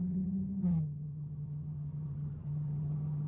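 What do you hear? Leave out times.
Nissan 370Z's 3.7-litre V6 heard from inside the cabin while driving.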